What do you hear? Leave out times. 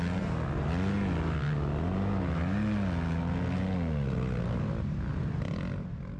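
Several dirt bike engines revving hard and easing off as riders work through deep mud, the pitches of the overlapping engines rising and falling constantly.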